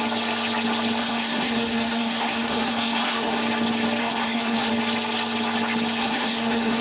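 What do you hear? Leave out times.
Room tone: a steady, unchanging hum with faint background hiss and no distinct tool sounds.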